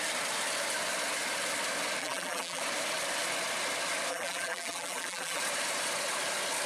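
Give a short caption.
Kubota DC108X rice combine harvester cutting and threshing standing rice. Its 3800 cc Kubota diesel runs under load beneath a steady mechanical clatter from the harvesting gear.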